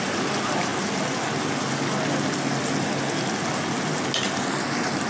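Tomato and peanut chutney paste bubbling and sizzling steadily in oil in a kadhai over a gas flame. A single small click comes about four seconds in.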